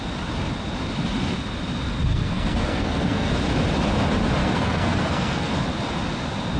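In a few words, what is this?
ocean waves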